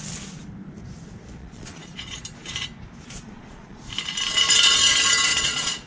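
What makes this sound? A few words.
anchor chain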